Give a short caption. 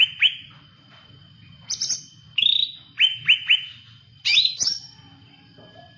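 A caged cucak rante leafbird singing in loud bursts of short, sharp whistled chirps, some sliding down in pitch, at irregular intervals. A softer, lower fluttering call repeats between the bursts.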